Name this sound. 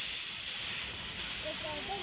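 steam locomotive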